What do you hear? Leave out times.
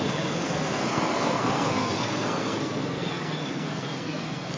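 Passing motor-vehicle traffic.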